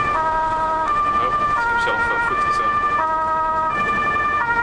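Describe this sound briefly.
Ambulance two-tone siren heard from inside the cab, switching back and forth between a high and a low note, with engine and road noise underneath.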